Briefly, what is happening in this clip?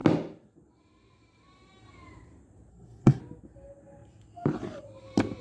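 Plastic action figures knocked and banged onto a tabletop: about five sharp knocks.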